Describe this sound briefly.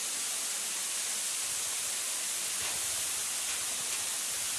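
Steady rush of a waterfall, an even hiss of falling water with a few faint ticks.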